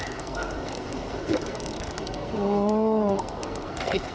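A hooked brown trout splashing at the surface as it is played to the bank, with light ticking from the spinning reel. A short hummed voice comes about halfway through, and near the end a splash as the landing net scoops the fish.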